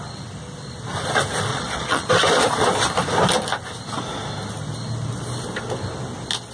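Hands working bonsai wire among boxwood branches: a stretch of rustling with small sharp clicks about one to three and a half seconds in, loudest around two and a half seconds, and one more click near the end.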